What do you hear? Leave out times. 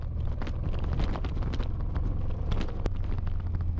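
Honda Transalp's V-twin engine running steadily under way on a gravel road, with frequent short knocks and rattles from the rough surface.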